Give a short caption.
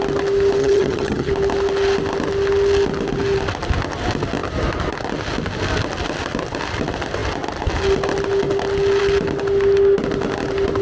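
Aerial fireworks shells bursting in rapid, continuous succession, a dense barrage of bangs.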